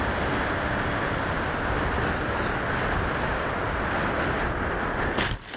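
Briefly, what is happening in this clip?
Steady, loud rushing noise of wind and motor picked up by the onboard camera of a radio-control FPV aircraft in flight.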